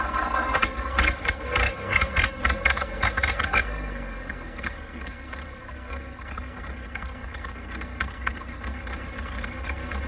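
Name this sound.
tractor engine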